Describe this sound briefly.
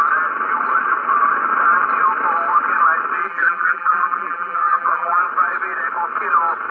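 A distant ham radio operator's single-sideband voice coming out of a Yaesu FT-840 HF transceiver's speaker, thin and band-limited, over a steady hiss of band noise, with the signal rising and falling in strength.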